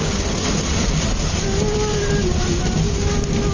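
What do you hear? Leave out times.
Inside the cabin of a Mitsubishi Mirage driving on a wet road in the rain: a steady rumble of engine and tyres under a hiss of rain and spray.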